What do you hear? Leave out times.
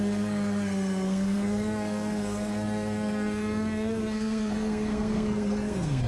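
Quadcopter's electric motors and propellers whining at a steady pitch, heard from its onboard camera.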